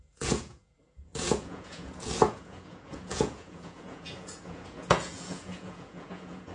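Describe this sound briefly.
Kitchen preparation knocks.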